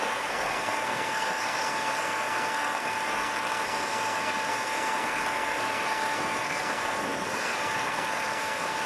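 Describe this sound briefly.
Steady running hum of idling engines or equipment, carrying a constant high-pitched whine.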